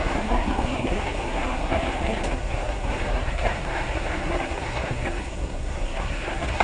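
A setter splashing as it runs through a shallow river, the splashing growing fainter as it gets farther off, over wind rumbling on the microphone.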